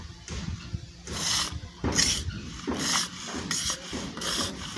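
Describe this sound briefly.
Steel trowel scraping and smoothing wet cement mortar.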